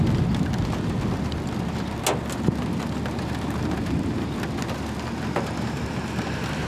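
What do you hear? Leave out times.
Rain from a tornadic thunderstorm falling steadily, with sharp drops ticking close by, over a low rumble.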